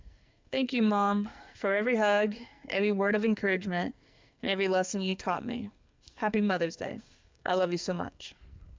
Speech > Solo speech
Mother's Day Thank You – Calm and Reassuring
A calm and loving Mother's Day message, full of gratitude and emotion. Great for sentimental videos, tributes, or personal notes. Script: "Thank you, Mom. For every hug, every word of encouragement, and every lesson you taught me. Happy Mother’s Day. I love you so much."
CelebrateMom, HeartfeltMessage, MothersDay, ThankYouMom, VoiceOver